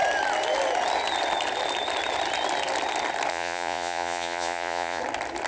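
Audience applauding, a dense patter of many hands that slowly dies down toward the end.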